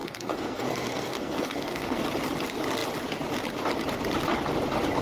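Heavy wind-driven rain in a storm: a steady rushing hiss with many scattered sharp taps.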